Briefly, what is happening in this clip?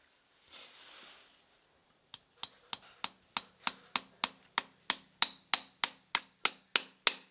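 A farrier's hammer striking a horseshoe held to a horse's hoof.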